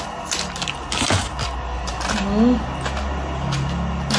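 Plastic and cardboard baby-product packaging crinkling and rustling as it is handled, with a louder knock about a second in. A low steady hum comes in under it.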